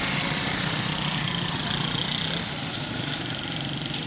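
Small motorcycle engines running and pulling away close by, over a steady din of road traffic.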